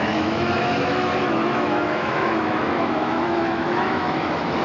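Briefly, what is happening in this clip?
Several stock car engines running at racing speed on a dirt oval, their pitch rising and falling as they lap.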